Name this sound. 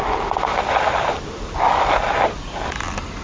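hair brush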